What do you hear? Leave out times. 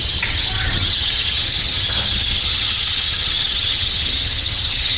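Rainstick being tilted, its filling trickling down inside with a steady rushing hiss like rain or a pouring stream.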